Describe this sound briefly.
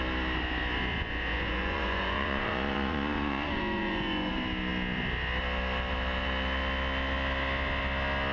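Inline-four sport bike engine heard from on board at speed.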